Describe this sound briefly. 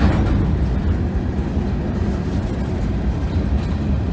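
Freight train of hopper cars rolling through a level crossing, its wheels on the rails making a steady rumble.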